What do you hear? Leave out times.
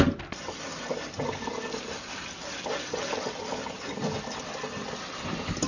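Frozen diced rhubarb tumbling out of a plastic bag into a metal colander in a stainless-steel sink, with a run of clicks and knocks.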